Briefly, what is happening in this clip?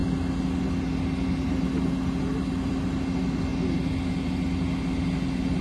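An engine idling steadily, an even low hum with no change in speed.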